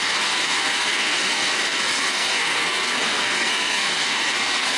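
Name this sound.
hot air station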